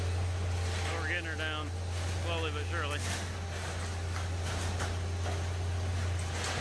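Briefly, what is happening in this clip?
Concrete boom pump truck running at a steady low drone as it pushes concrete through the line, with scattered knocks and clacks from the pumping.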